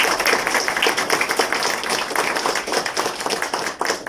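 Audience applauding: many hands clapping densely, thinning out and fading near the end.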